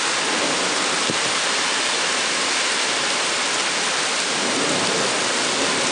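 Heavy rain pouring steadily, an even hiss with a couple of faint ticks of close drops.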